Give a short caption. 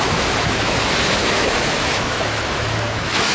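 Small waves washing onto a pebble river shore, with wind on the microphone.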